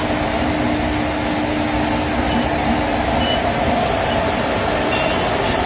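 Indian Railways electric locomotives running past in a convoy: a steady rumble with a steady hum from the locomotives.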